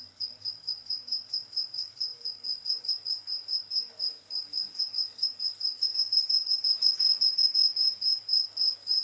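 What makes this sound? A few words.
cricket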